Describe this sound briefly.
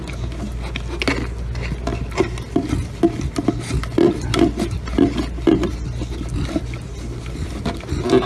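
A Great Pyrenees licking and mouthing an open peanut butter jar.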